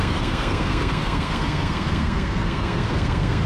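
Steady street noise of road traffic passing.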